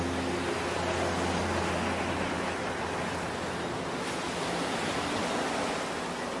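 Steady rush of sea water and wind on a racing sailboat's deck, with waves and spray breaking over it.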